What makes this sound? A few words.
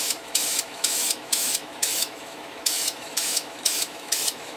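spray can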